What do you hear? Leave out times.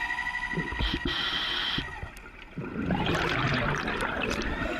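A scuba diver breathing underwater through a regulator.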